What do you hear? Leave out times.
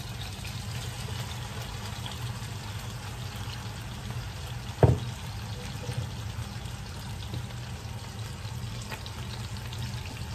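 Corvina steaks sizzling steadily in a little oil in a nonstick frying pan.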